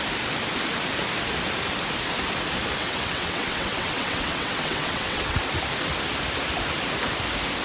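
Steady rain falling on the leaves of forest trees, an even hiss with no let-up.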